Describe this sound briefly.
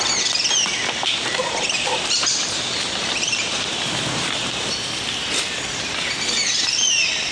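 Rainforest ambience: a bird gives short downward-sliding chirps several times over a steady background hiss, with scattered light ticks and patter.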